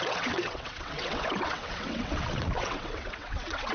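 Pond water sloshing and swishing around legs wading through it, in irregular splashes.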